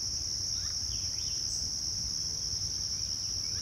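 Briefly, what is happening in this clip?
Steady, high-pitched insect chorus, with faint short chirps in quick runs now and then.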